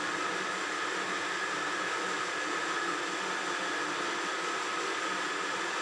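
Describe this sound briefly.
A small electric appliance motor running with a steady whirring hiss.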